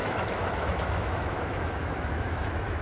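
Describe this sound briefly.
Jet engine roar from a Boeing 777-200ER's Rolls-Royce Trent engines during its takeoff.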